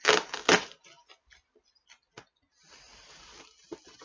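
Packing tape and cardboard being torn and pulled at by hand to open a taped box: two loud tearing sounds in the first second, then light clicks and crinkles and a longer rustle about three seconds in.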